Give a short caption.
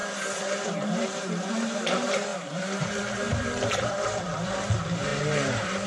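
Handheld stick blender running in thick hot-process soap batter (lard, coconut oil and lye) in a crock pot.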